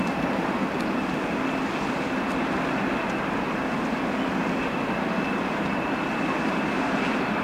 Toulouse, Sept Deniers
Sunday morning with a motor and people talking
Toulouse, France, 17 July 2009, ~10:00